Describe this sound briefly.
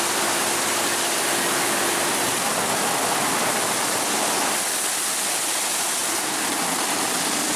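WashTec Combiwash rollover car wash spraying water as its spinning brushes scrub a car: a loud, steady rush of spray and brush.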